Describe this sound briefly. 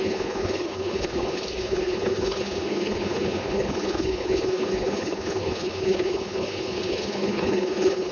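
Bench drill press running with a homemade sandpaper sanding drum in its chuck, sanding a wooden block pressed against the spinning drum: a steady motor hum under the rasp of abrasive on wood.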